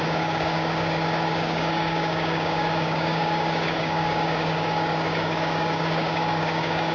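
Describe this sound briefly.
John Deere 8260R tractor's six-cylinder diesel engine running steadily under load, pulling a disc harrow through the soil.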